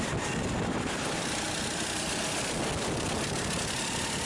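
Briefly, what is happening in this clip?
Sodi rental kart engines running flat out on track, the revs rising and falling through the corners.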